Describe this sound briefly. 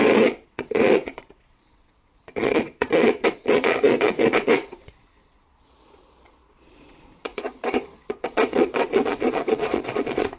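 Hand file rasping on a brass hinge edge of a metal equipment bin, filing off a sharp overhanging edge. First about three slow separate strokes.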